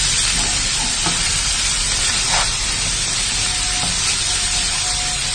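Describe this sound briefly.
Chopped onions and prawns sizzling in hot oil in a frying pan while being stirred with a spatula, with a few light knocks of the spatula against the pan.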